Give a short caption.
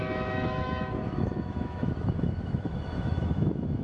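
Amtrak P40DC diesel locomotive's air horn sounding one long blast of several tones together.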